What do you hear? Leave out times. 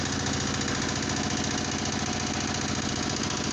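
Mini screw press for palm oil running steadily under its drive, a loud continuous mechanical running with a constant low hum.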